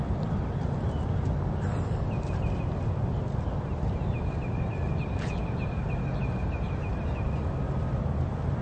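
A bird giving a rapid run of short, even chattering notes at one high pitch, about half a second in and again for a few seconds midway, over a steady low outdoor rumble.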